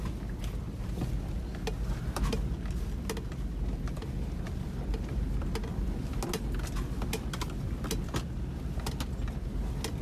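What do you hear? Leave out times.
Cabin sound of a Toyota Land Cruiser 100 V8 rolling slowly down a rocky dirt track: a steady low engine and drivetrain rumble, with frequent sharp clicks and knocks as the tyres go over loose stones and the body rattles.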